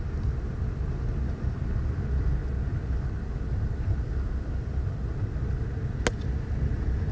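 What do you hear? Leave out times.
Cabin noise of a car being driven, heard from inside.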